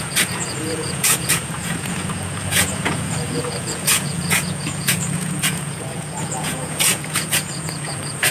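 Steel shovels scraping into wet sand and throwing it, in sharp, irregular strokes about once a second. Insects trill steadily behind them.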